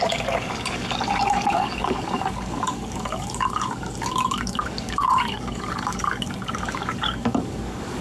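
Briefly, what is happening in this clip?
Lemonade poured from a plastic pitcher into a drinking glass: a faint trickle and splash of liquid filling the glass.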